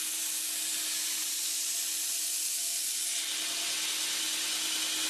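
2x60 belt grinder running with a steady hum while the edge of a steel bar is ground against the belt in a chamfer fixture, a hissing grind that lasts about three and a half seconds and then eases off as the contact ends, leaving the belt running.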